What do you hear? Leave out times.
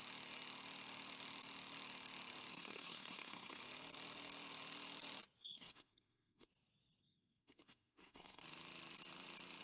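Miniature three-cylinder steam engine running fast on compressed air, a steady high hiss of exhausting air.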